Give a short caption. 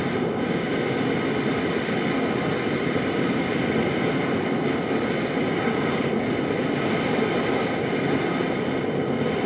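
MasterClass kitchen blowtorch burning with a steady hissing flame, heating a stainless steel mesh wick to red heat to oxidise it.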